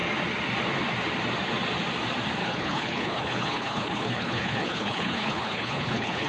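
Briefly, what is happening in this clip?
Steady factory-floor machinery noise, an even rushing hum that holds at one level with no distinct clicks or strokes.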